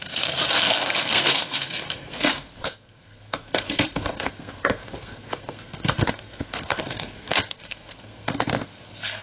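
Plastic packaging crinkling as a MOSISO hard plastic laptop shell is unwrapped. About two and a half seconds in this gives way to a string of sharp clicks and knocks as the hard plastic shell pieces are handled against each other and the laptop.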